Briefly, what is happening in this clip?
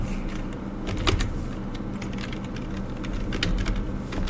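Computer keyboard keys clicking in an irregular run of keystrokes as a word is typed.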